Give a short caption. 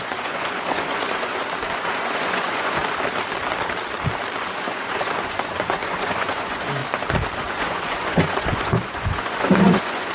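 Rain pattering on a ute's tray canopy, heard from inside.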